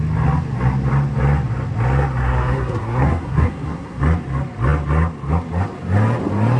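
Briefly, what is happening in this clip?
Off-road vehicle engine revving up and down again and again, with rattling and knocking from the vehicle.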